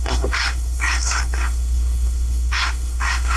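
A toy animal sound puzzle's small speaker playing a recorded horse whinny, set off as the horse piece is pressed into the board. It comes faintly, in several short, hoarse, broken bursts.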